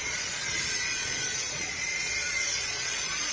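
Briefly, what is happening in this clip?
A small electric motor running steadily: a constant buzzing hum with hiss on top.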